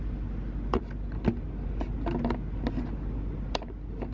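Car engine idling with a steady low hum, heard from inside the cabin, with a few sharp clicks.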